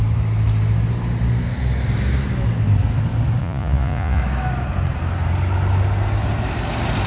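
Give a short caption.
Cars passing by one after another on a road, each one's engine and tyre noise swelling and fading away.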